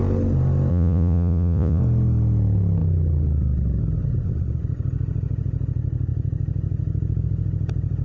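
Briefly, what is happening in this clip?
Yamaha MT-07's 689 cc parallel-twin engine heard from the rider's seat, running in low gears and rising and falling in pitch several times as it accelerates and eases off, with steadier stretches between.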